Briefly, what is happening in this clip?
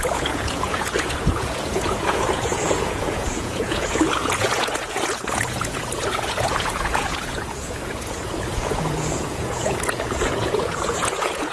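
Shallow seawater trickling and lapping among rocks on a tidal shore, with scattered knocks and splashes.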